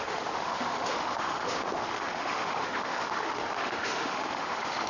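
Footsteps crunching on loose gravel, an uneven run of sharp crunches, a few a second.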